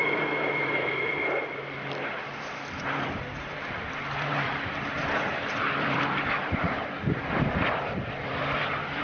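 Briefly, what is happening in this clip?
Airplane engines running.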